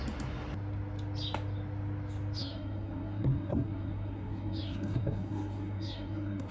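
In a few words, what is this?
room ambience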